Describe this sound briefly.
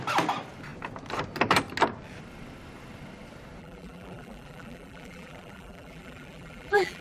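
A door being pushed open and swinging shut.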